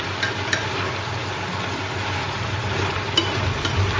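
Vegetables and tofu sizzling in a frying pan as a spatula stirs them, with a few light clicks of the spatula against the pan.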